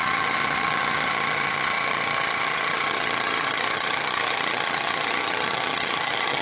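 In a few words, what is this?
post driver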